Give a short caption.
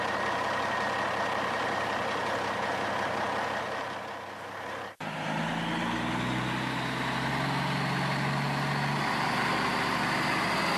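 Heavy truck engine sounds running and idling, in several clips joined with sudden cuts, each a steady engine note of its own. After the last cut the engine revs up.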